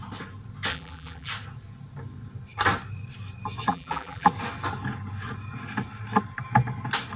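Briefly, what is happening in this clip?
Irregular clicks, taps and rubbing as hands handle a small glass fridge bulb and the refrigerator's plastic light cover, in several clusters, over a low steady hum.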